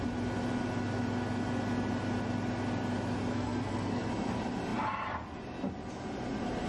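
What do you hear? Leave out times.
Hurco TMX8 CNC lathe powered up and running: a steady mechanical hum with several held tones.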